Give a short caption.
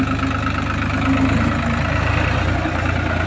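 New Holland 3630 Super Plus tractor's three-cylinder diesel engine running steadily as the tractor drives in first gear.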